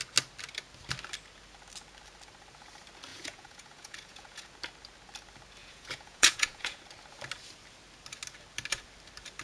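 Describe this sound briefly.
Irregular clicks and light clatter of plastic snap-together circuit pieces and alligator-clip leads being handled, snapped and clipped onto a circuit board, a few louder snaps among many small taps.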